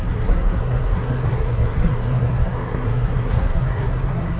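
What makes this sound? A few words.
car interior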